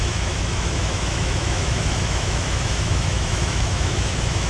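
Steady drone of a motor yacht's twin engines cruising at about 1,500 rpm, under a constant rushing hiss of wind and water.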